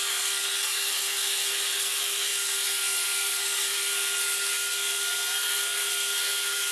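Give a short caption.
Angle grinder running steadily with a foam-backed sanding pad pressed against cast epoxy resin, giving a steady whine over the hiss of the pad rubbing the surface.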